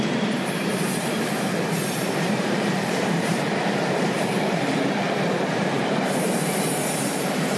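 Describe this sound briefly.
Container freight train rolling past at close range: the steady noise of its flat wagons' wheels running on the rails.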